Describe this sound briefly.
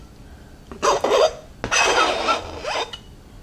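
A flat scraper blade rasps several times across a thin plastic cutting board, pushing diced raw chicken into a slow cooker's crock.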